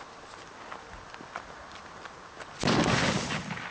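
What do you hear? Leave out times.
A firework going off: a few faint pops.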